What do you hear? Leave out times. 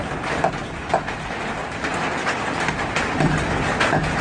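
Steady rain, with a cleaver chopping through raw ribs on a thick wooden chopping block.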